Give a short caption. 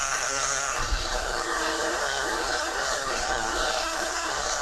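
Corded electric dog clipper running with a steady buzzing hum as it shaves through a matted Bichon Frise coat, with a few dull thumps from handling.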